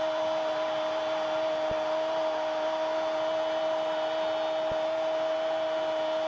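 A steady, motor-like whirring drone with hiss and a constant hum, like a hair dryer or fan, with a faint tick about every three seconds.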